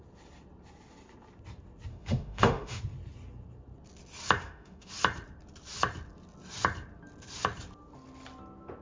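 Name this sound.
knife chopping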